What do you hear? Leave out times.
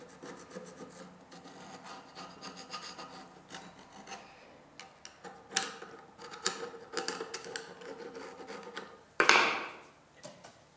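A bristle brush scrubbing the metal works of an antique Singer sewing machine during cleaning, a fast, scratchy rubbing.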